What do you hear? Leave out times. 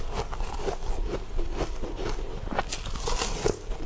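Close-up crunching and crackling of frozen, frost-coated blocks being bitten and chewed.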